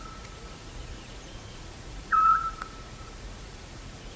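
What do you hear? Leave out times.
Eurasian scops owl calling.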